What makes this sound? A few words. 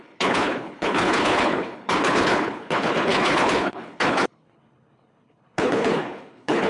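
machine gun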